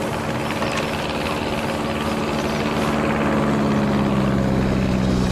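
Propeller aircraft's piston engine droning steadily, growing louder throughout.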